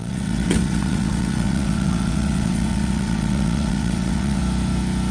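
An engine runs steadily with an even, unchanging hum. There is one short click about three-quarters of a second in.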